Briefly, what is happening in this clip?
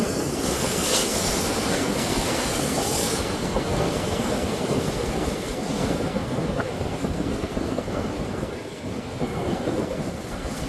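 Wind buffeting the microphone in a steady low rumble, mixed with the wash of waves breaking against the jetty's rocks.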